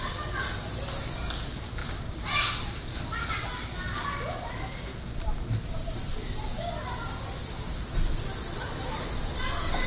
椰油村, Koto island - Small tribes
Small tribes, Traffic Sound, Yang calls
Taitung County, Taiwan, 28 October 2014